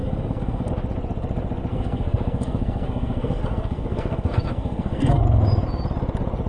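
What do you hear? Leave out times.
Motorcycle engine running steadily, heard through a mic inside the rider's helmet, with road and wind noise. Several short loud thumps break through.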